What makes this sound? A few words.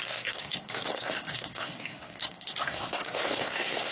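paper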